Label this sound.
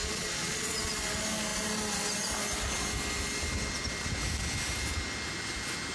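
drone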